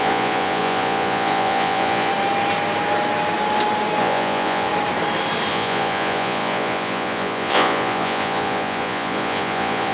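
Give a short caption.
Caterpillar excavator running with a steady whine that drifts slightly up and back down in pitch.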